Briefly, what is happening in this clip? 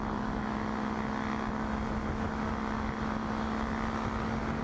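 Sport motorcycle engine running steadily at cruising speed, heard from on the bike with wind rushing past.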